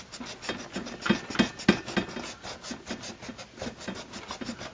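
The pink rubber eraser on the end of a wooden #2 pencil rubbed rapidly back and forth over graphite writing on paper, a dry scrubbing rasp of several strokes a second.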